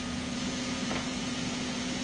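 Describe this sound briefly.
Doosan Lynx 220LMA CNC turning center running with a steady hum.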